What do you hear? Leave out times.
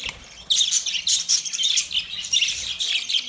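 A flock of budgerigars calling all at once, a dense, continuous chatter of rapid high chirps, warbles and squawks over one another with no pauses.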